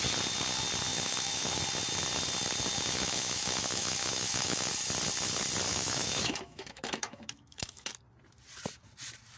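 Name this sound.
cordless ratchet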